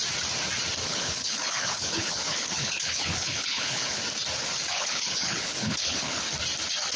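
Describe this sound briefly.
Heavy hailstorm: large hailstones pelting down in a dense, steady clatter of many small knocks.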